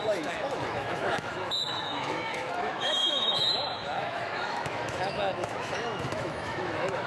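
Busy volleyball-hall din: many overlapping voices of players and spectators, with scattered thuds of volleyballs being hit and bounced and a few short, high sneaker squeaks on the court floor.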